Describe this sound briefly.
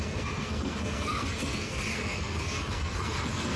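Freight train rolling past: the cars' steel wheels clacking on the rails over a steady low rumble.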